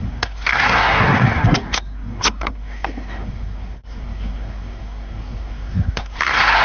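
Two shots from a Lithgow LA101 bolt-action .22LR rifle, about six seconds apart. Each is a sharp crack followed by about a second of hissing noise and a few light clicks.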